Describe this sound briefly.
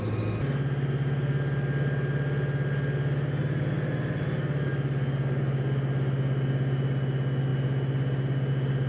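Amphibious Assault Vehicle's diesel engine running steadily with a deep hum. Its pitch and tone change abruptly a few times.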